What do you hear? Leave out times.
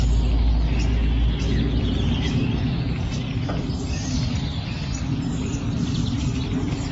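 Small birds chirping here and there over steady outdoor background noise.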